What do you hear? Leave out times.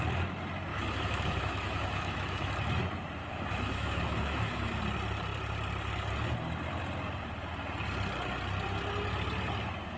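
Eicher tractor's diesel engine running under load while towing a bogged-down tractor. Its level drops and picks up again several times.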